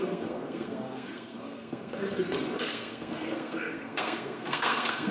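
Indistinct voices in a large, echoing room, with clattering and a few sharp knocks of equipment. The loudest knock comes about four and a half seconds in.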